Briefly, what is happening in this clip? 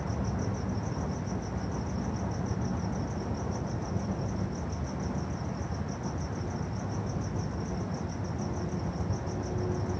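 A cricket chirping in a steady, evenly pulsing high trill over a low, steady background rumble.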